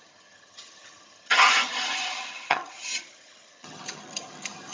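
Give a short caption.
A few light taps of skewers on a metal wire rack.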